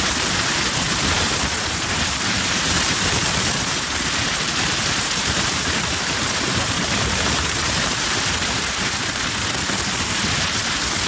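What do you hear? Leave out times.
Wind rushing past a car driving at highway speed, a steady even hiss with no change in level.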